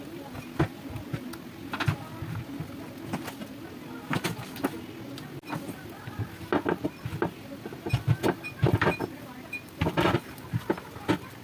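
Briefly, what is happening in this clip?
A spatula knocking and scraping against a baking tray as cake slices are lifted out.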